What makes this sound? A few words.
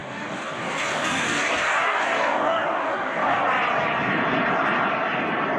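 model airplane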